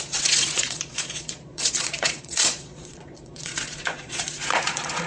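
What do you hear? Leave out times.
Wrapping of a giant Ferrero chocolate crinkling and tearing as it is handled and pulled off, with irregular crackles.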